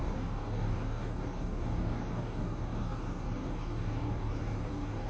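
Heavy truck's diesel engine idling steadily, heard from inside the cab as an even low hum.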